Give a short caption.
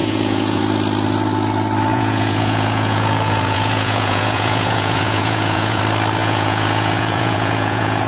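Deutz-Fahr AgroMaxx 4045E tractor's diesel engine running steadily under load while pulling a tine cultivator through dry soil.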